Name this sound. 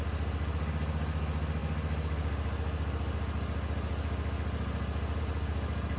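lawn mower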